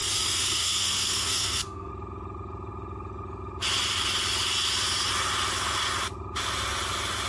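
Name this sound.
airbrush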